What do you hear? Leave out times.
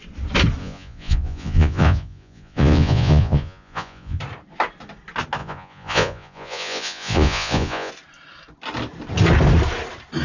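Irregular knocks, thumps and clatter as 12-volt lithium batteries are handled and set down in a wooden battery locker.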